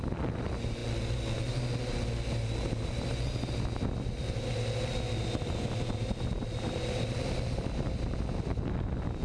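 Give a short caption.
Small drone's propellers and motors whining and buzzing steadily overhead, the pitch wavering a little as it flies, with wind gusting on the microphone.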